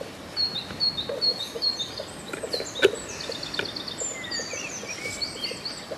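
A songbird singing: a string of short, high chirps a couple of times a second, then a fast trill and a few sliding notes. Faint ticks of thread and wire being handled lie underneath.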